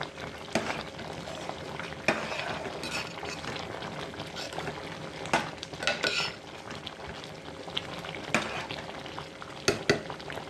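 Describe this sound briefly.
Tomato rice at a rolling boil in a pot of water, bubbling steadily, while a spoon stirs it and clicks against the pot a dozen or so times.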